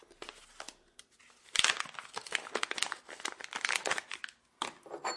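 Small brown paper parts bag crinkling and rustling as it is handled, loudest from about two to four seconds in, with a few lighter crackles before and after.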